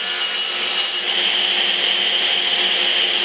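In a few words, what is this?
power tool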